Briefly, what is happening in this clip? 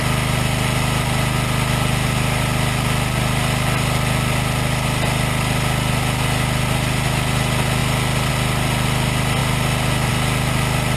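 Engine of working machinery running at a steady, constant speed: an even low hum that does not change.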